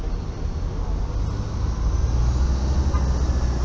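City bus engine pulling away, a low rumble that grows louder about two seconds in.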